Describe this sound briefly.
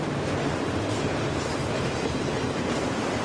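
Freight train of autorack cars rolling past close by: a steady rumble of steel wheels on rail, with scattered clacks as the wheels pass over the track.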